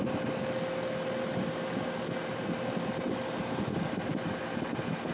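2009 York Latitude heat pump outdoor unit running in heat mode: its A.O. Smith fan motor spins the top condenser fan with a steady rush of air and a steady hum.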